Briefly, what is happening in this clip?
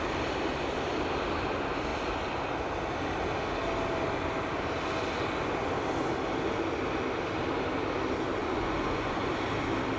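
Jet airliner engines running: a loud, steady rush of noise with a few faint whining tones above it.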